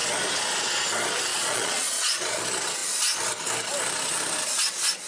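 Scania V8 truck engine running loud through its exhaust: a steady loud noise for about two seconds, then uneven, with sharp peaks and dips.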